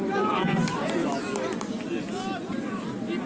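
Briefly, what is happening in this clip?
Many voices shouting and calling at once across a rugby pitch: players and sideline calling out during open play.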